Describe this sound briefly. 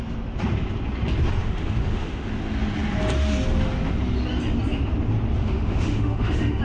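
Cabin sound of a Woojin Apollo 1100 electric city bus in motion: a steady low road and drivetrain rumble with rattles from the body and fittings.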